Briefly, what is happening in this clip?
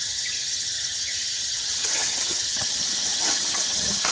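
Steady high-pitched insect chorus from the forest, an unbroken shrill drone, with a few faint scattered clicks.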